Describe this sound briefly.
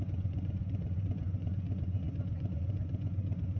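Harley-Davidson V-twin motorcycle engine running at low speed as the bike rides off, a steady low rumble.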